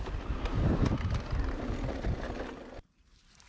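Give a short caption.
Wind buffeting an action-camera microphone, with tyre rumble and clatter from a mountain bike riding a trail.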